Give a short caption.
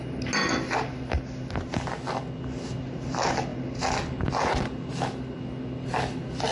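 Table salt poured from a steel bowl into a plastic tray and spread with a metal spoon: irregular scraping, rustling and clinking strokes of the spoon and grains against the tray and bowl.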